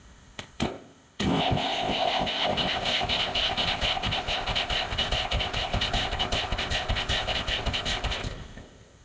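Two sharp snaps about half a second in as the starter is jumped with a pry bar, then the Massey Ferguson backhoe's Perkins diesel cranks steadily for about seven seconds and stops without starting. The worn-out starter is drawing heavy current and arcing, and it will not turn the engine over fast.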